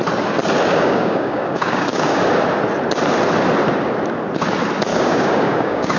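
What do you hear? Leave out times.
Consumer fireworks going off in a loud, continuous barrage.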